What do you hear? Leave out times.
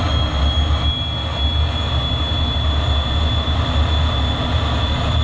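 MiG-15 jet engine running with a loud rush and a high turbine whine. The whine holds steady.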